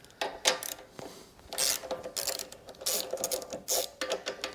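Hand socket ratchet clicking in short, uneven runs as it works a nut on the small engine beside the carburetor.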